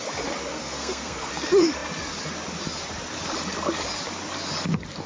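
Water sloshing and splashing right at the microphone as dogs swim and wade in a shallow river, over the steady rush of the stream. A brief, short voice-like sound stands out about one and a half seconds in.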